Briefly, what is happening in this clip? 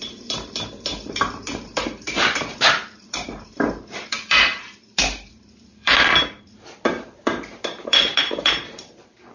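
Blacksmith's hand hammer striking hot steel on an anvil while forging.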